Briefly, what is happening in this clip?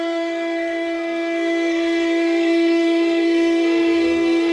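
3D-printed 1/10-scale Chrysler air raid siren model.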